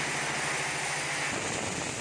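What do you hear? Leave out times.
Paint spray gun hissing steadily over a steady machine hum.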